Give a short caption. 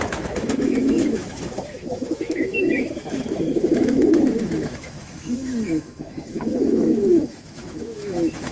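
A flock of fancy pigeons cooing continuously, many low coos overlapping one another, with a few brief sharp noises among them.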